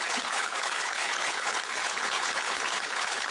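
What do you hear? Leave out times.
A large audience applauding, dense sustained clapping at a steady level.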